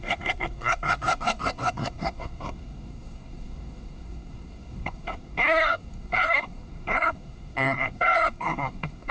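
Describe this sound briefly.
Mouth-blown goose call (wind-type goose call) sounding series of goose honks in bursts separated by pauses.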